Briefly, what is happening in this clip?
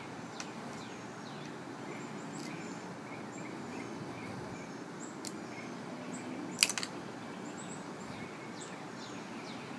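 Scattered sharp clicks and snaps of stained glass pieces being nipped with pliers and set down on the wooden board.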